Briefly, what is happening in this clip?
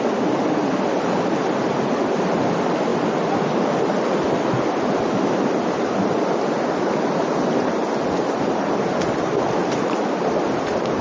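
Steady rushing of the Virgin River's flowing water.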